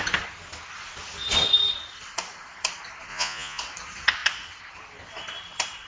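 Irregular sharp clinks and taps of steel cookware being handled, about ten in all, with a louder metallic ping that rings briefly about one and a half seconds in, over steady street background noise.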